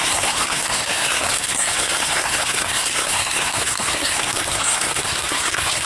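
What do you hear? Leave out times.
Creek water running steadily over small rocky cascades.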